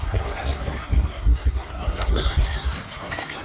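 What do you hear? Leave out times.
A person wading through shallow lake water toward the shore.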